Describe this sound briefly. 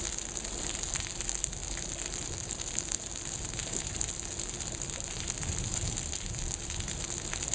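Heavy monsoon rain falling steadily: an even, unbroken hiss of rain on the ground, roofs and pool water.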